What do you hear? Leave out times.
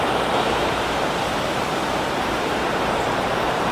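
Steady rushing outdoor ambience: an even noise, like wind, with no distinct events.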